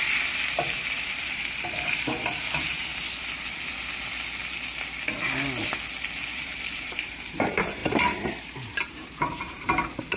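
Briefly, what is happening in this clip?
Hot oil sizzling on the stove as seared Brussels sprouts are lifted out of a skillet with tongs and a slotted spoon into a glass dish, with clinks and scrapes of metal utensils on the pan.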